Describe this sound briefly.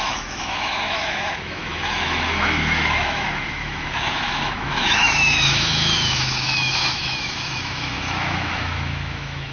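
Small plastic toy car handled and turned in the hand.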